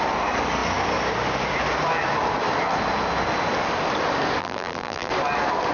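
Busy city street ambience: steady traffic noise with indistinct voices of passers-by mixed in.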